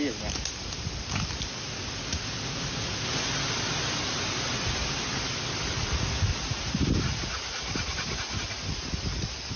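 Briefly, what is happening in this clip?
A thin bamboo cane being cut and trimmed by hand.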